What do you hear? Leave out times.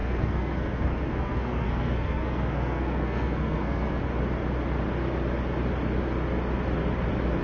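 A ship's engine running with a steady low rumble as the vessel pulls away from the quay.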